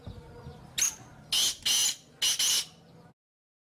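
Black francolin (kala teetar) calling: one high note about a second in, then two pairs of loud high notes in quick succession. The sound cuts off suddenly a little after three seconds.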